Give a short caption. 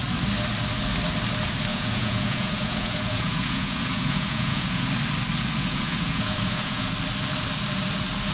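Balls of raw ground beef sizzling on a hot flat-top griddle: a steady frying hiss over a steady low mechanical hum.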